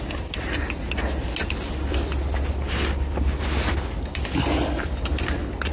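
Footsteps on a dry, leaf-strewn dirt trail, faint, with light patter and irregular sharp clicks scattered throughout.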